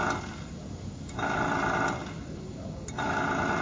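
Airbrush compressor motor kicking on and off in short bursts, each running under a second with about a second's pause between, twice in full plus the tail of a third at the start.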